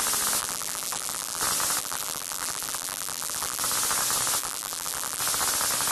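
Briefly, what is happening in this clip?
Steady static hiss with a low hum from a police dash camera's audio.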